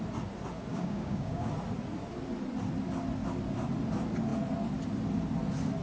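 Pen drawing on paper: the nib scratching in short, quick strokes, several a second, over a low steady hum.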